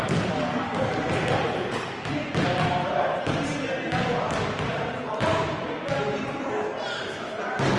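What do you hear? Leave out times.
Many voices talking at once in a school gymnasium, with no single voice clear, and a basketball thumping on the wooden floor from time to time.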